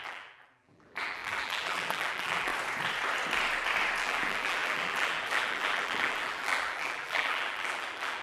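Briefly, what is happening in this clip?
Audience applauding.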